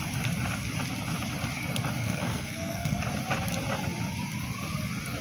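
Wood campfire burning, with a few sharp crackles over a steady low rumble. A faint tone rises slowly in pitch through the second half.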